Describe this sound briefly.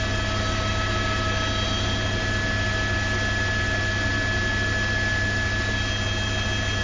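A news helicopter's engine and rotor running in flight, heard from on board: a steady drone with several steady whining tones held over it.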